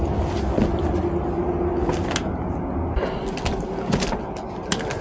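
Footsteps crunching over gravel and broken old boards, with scattered sharp knocks and scrapes of wood underfoot.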